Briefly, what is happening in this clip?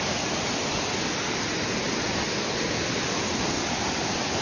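Steady rushing of water from the stream flowing below the dam, an even hiss with no break.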